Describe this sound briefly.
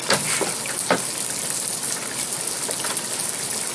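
Steady trickling, hissing noise like running water.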